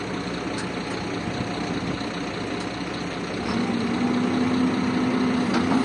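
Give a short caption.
CAT backhoe loader's diesel engine running, revving up and back down a few times as the boom works.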